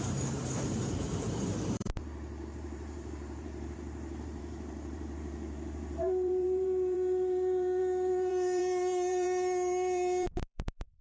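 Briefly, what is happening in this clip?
Train running with a steady rumble.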